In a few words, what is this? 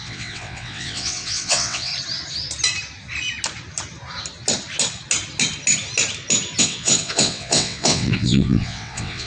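hammer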